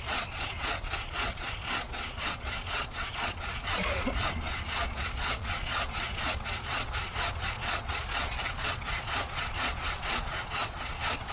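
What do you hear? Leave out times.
Bucksaw with a 24-inch Fiskars blade in a homemade wooden frame cutting through a seasoned red oak log in steady, rhythmic back-and-forth strokes.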